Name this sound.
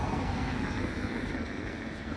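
wind and traffic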